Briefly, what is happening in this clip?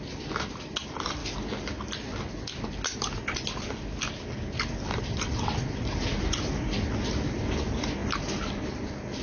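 A person chewing food, with mouth smacks and many short sharp clicks scattered throughout.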